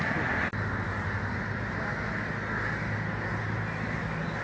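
Many crows cawing together as a steady outdoor chorus, with a brief dropout in the audio less than a second in.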